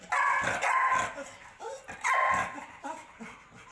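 Adult Belgian Malinois barking in short loud bursts: a cluster of barks about a second in and another a little past two seconds.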